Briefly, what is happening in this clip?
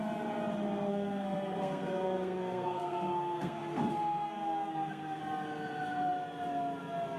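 JR Central 373 series electric train heard from inside the car, its traction motor whine falling steadily in pitch as it brakes, slowing for a station stop. The whine comes in two long descending sweeps with a short drop in level between them, and a few clicks.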